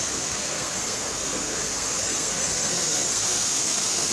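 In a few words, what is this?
floodwater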